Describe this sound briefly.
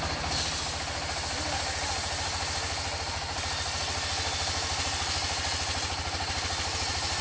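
Sawmill band saw running and cutting lengthwise through a mahogany log: a steady low machine drone under a hissing cutting noise that grows and fades as the log is pushed through the blade.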